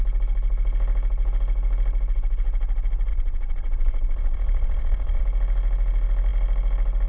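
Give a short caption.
Quad bike engine idling steadily while the bike stands still.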